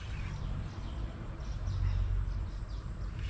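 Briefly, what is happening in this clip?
Steady low outdoor rumble, with faint bird chirps scattered through it.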